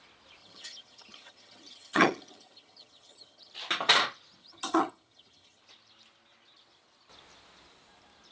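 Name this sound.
meat slapping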